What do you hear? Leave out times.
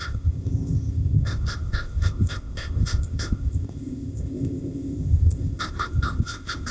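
Crows cawing in repeated bursts of quick calls, over a low steady rumble.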